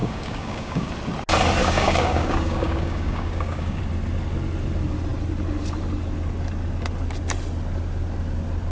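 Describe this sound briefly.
Steady low rumble of a car driving.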